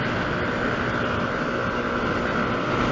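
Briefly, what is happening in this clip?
Motor scooter's engine running steadily at cruising speed, its hum even throughout, with wind rushing over the microphone.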